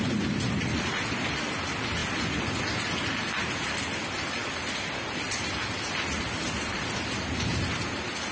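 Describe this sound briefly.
Heavy rain falling on wet gravel, a steady hiss of drops.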